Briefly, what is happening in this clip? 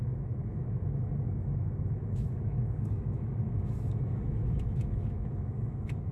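Car cabin noise while driving: a steady low rumble of engine and tyres heard from inside the moving car.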